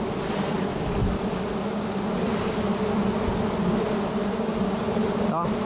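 Steady hum of a large honeybee swarm around a big wild hive, many bees buzzing at once.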